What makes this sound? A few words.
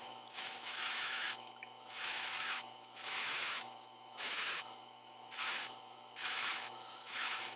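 grinder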